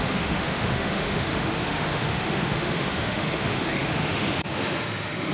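Steady rushing of water pumped over an indoor standing-wave surf machine as a surfer rides it. A faint high tone glides upward twice in the second half.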